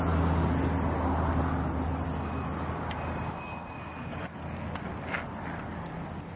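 Road traffic: a motor vehicle's engine and tyre hum passing on the adjacent road, loudest at first and fading away, with a few faint clicks.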